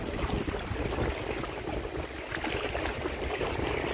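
Lake waves surging through a narrow rocky channel along the shore, a steady churning rush of water with no separate splashes.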